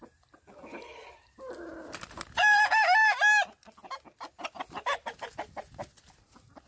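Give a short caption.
Chickens clucking.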